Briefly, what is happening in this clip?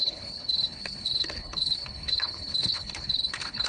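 Crickets chirping steadily, a high chirp repeating in an even rhythm, with a few faint knocks and rustles scattered through it.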